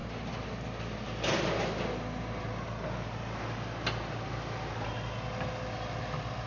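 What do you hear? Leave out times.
JCB tracked excavator's diesel engine running steadily.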